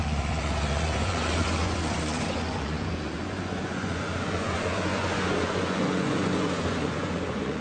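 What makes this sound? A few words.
tractor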